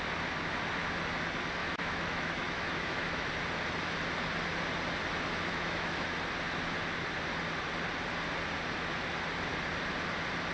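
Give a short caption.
Steady rush of air over an FPV glider in flight, picked up by its onboard camera's microphone, with a faint steady low hum beneath it.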